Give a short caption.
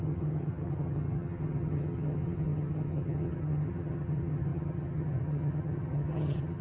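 Car driving at highway speed, heard from inside the cabin: a steady low rumble of tyres on a wet road and the engine.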